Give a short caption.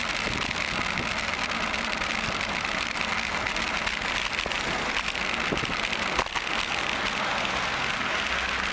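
Steady rushing road and wind noise of a bicycle riding through city traffic, with a few short knocks along the way.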